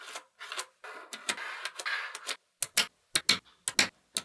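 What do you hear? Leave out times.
Small neodymium magnet balls clicking and rattling as they snap together and are pressed into a flat slab. A run of sharper separate clicks comes in the later part.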